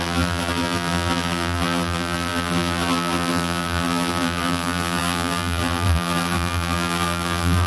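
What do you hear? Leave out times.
Airbus EC135 twin-turbine helicopter shutting down after landing: the turbine whine falls slowly in pitch and the overall sound gradually dies away as the rotor runs down.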